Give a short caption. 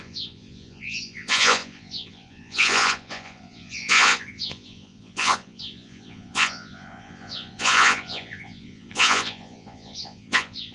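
A cow being milked by hand.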